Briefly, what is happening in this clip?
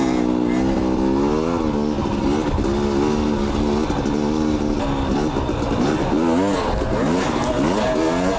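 KTM 250 XC two-stroke dirt bike engine under way, its pitch rising and falling with the throttle, with wind rumble on the microphone.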